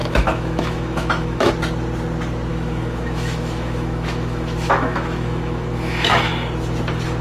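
A few short knocks and clinks as a knife, a plate and a butter wrapper are handled on a kitchen counter, over a steady low hum. The loudest clatters come near the middle and about six seconds in.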